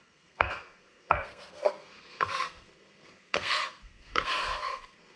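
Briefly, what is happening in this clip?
A blade chopping through a rope of ricotta gnocchi dough onto a cutting board.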